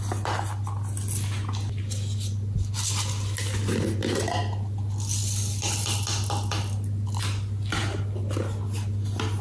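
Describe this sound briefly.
Small plastic toy compacts and a block of modelling clay handled close to the microphone: scattered clicks, scrapes and crackles, over a steady low hum.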